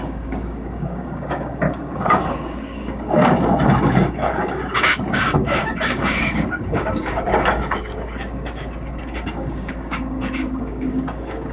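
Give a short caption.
Tata Hitachi Zaxis 210LCH excavator's diesel engine running steadily, with repeated metallic clanking and rattling as its loose steel track chain is lifted and dragged over rocky ground by the bucket.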